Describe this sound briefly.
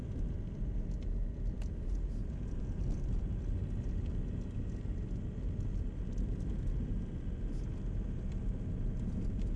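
Car driving on a snow-packed road, heard from inside the cabin: a steady low rumble of engine and tyres.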